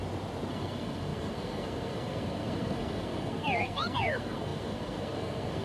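Steady wind rushing over the microphone in an open grassy field. About three and a half seconds in, a brief run of four or five quick chirp-like glides, dipping and rising, cuts through for under a second.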